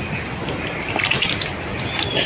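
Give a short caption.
Steady high-pitched drone of insects.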